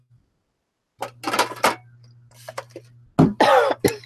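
A woman coughing harshly in two bouts, the second, about three and a half seconds in, the louder, with a voiced rasp like throat clearing; she puts the coughing down to her asthma. The first second or so is dead silent.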